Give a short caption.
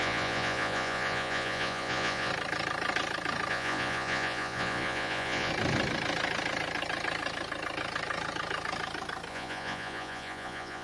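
Peugeot 406's 2.0 HDi (DW10ATED, RHZ) four-cylinder common-rail turbodiesel idling steadily.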